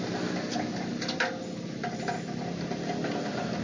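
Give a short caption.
Electric drill with a screwdriver bit turning the screws that fix the spider to a stainless-steel washing machine drum.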